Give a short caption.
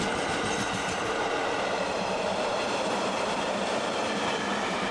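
A train approaching and going past on the railway line.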